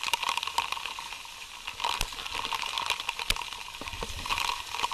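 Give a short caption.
Fire hose spraying a jet of water onto a burning wooden plank wall: a loud, steady rushing hiss that swells and fades. Sharp knocks of an axe striking the boards come at irregular moments.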